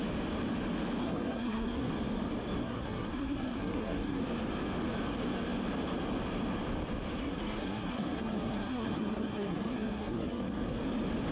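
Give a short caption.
An SŽ Class 363 electric locomotive approaches and passes.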